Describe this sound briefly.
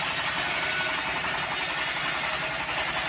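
Homemade bandsaw sawmill running, its engine droning steadily while the blade saws teak into boards. The sound shifts abruptly several times.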